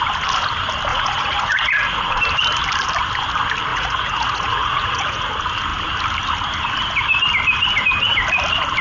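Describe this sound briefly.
Rice-paddy ambience: water trickling and dribbling through the paddy with a steady background chorus of frogs and insects. Small birds call over it.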